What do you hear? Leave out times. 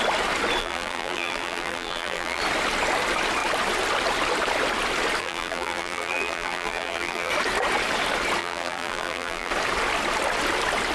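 Steady rushing water like a stream, with a few faint short high chirps and an occasional click.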